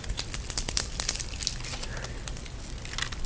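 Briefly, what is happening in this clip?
Hard, crunchy bead-filled slime being squeezed and pulled apart by hand, giving off irregular crackles and small pops.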